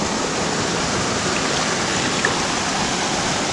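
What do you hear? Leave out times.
Steady rush of river water flowing over rocks and through a small cascade.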